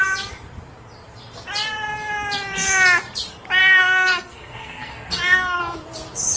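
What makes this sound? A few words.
kitten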